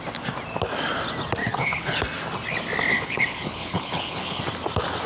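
A football being kicked back and forth on artificial turf, mixed with quick light footsteps through the cones: several sharp knocks, the loudest about one and a half seconds in and near the end.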